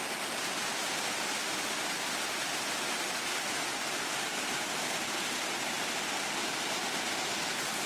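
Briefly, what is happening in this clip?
Dokuzak waterfall, several cascades pouring over mossy rocks into a pool: a steady, even rush of falling water.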